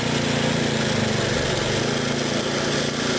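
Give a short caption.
Gas-engine walk-behind snowblower running steadily while clearing snow.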